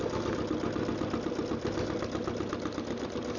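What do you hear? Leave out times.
Janome Skyline S9 sewing machine stitching continuously through quilt layers at a fast, even rhythm.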